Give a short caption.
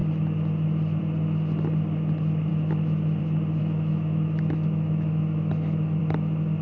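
Microwave oven running at full power with a loud, steady low hum while it heats glass to a glow.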